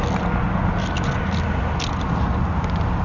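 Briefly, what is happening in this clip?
Mallard duck call blown by a hunter.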